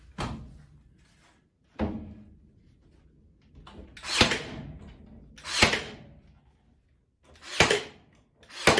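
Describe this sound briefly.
Cordless nail gun firing nails through timber wall boards.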